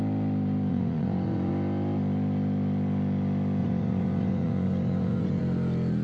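Harley-Davidson V-twin motorcycle engine running steadily at cruising speed on a downhill road, its pitch stepping down slightly near the end.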